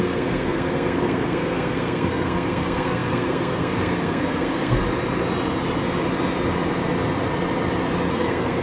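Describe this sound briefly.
Steady mechanical running noise with a low hum.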